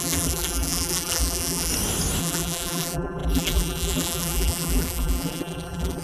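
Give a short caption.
Aerosol spray-paint can spraying graffiti paint onto a wall.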